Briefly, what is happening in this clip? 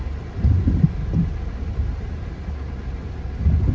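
Inside a car's cabin in heavy rain: a steady low rumble of the car and the rain.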